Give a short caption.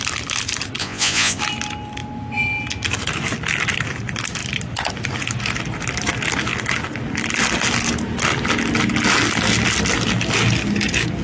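Thin clear plastic bag and bubble wrap crinkling and crackling as they are handled and unwrapped by hand, with many sharp little clicks.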